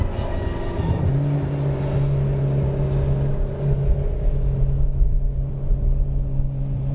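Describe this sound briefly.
McLaren 720S GT3 EVO's twin-turbo V8 running at low revs as the car rolls slowly.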